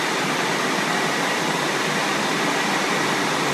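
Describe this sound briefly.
LeisuWash RL-360 touch-free automatic car wash running its cycle over a car: a steady, loud rushing noise from its spraying or blowing gantry, with a thin steady high whine.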